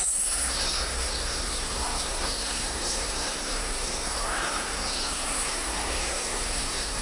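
Rainforest ambience: birds and other animals calling over a steady background hiss, with one loud, high, brief call near the start and scattered fainter chirps and whistles after it.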